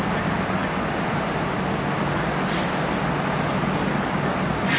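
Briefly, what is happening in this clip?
Steady low rumble of the passing bulk freighter Paul R. Tregurtha's engines.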